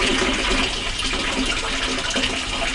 Sound effects > Other
Rain Water flowing through Pipe
Recorded in the parking garage of my apartment building while it was raining. Big pipes drain the rainwater to the sewer and it's a sloshy constant flow of water Recorded using an external Rode video shotgun mic on a Zoom H1essential recorder
rain, rainwater, water, trickle, stream